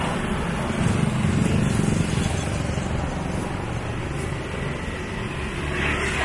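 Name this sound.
street traffic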